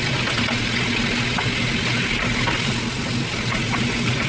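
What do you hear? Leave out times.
Chicken pieces frying in a pan with curry powder, a soft steady sizzle with a wooden spatula clicking and scraping against the pan now and then as they are stirred. A steady low hum runs underneath.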